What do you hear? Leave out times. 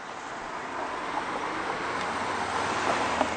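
Steady street and traffic noise as a car rolls slowly up to the curb, growing a little louder as it nears.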